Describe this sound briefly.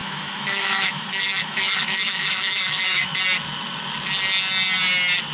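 Dremel rotary tool running at low speed with a solid carbide upcut spiral bit, grinding the edge of a phenolic template in repeated bursts.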